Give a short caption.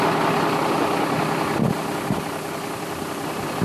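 Yard goat terminal tractor's diesel engine idling with a steady drone.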